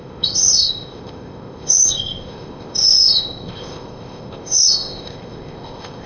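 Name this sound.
finch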